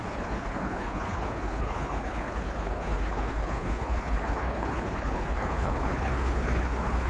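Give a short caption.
Steady city street noise: a low rumble under an even hiss, with no single event standing out.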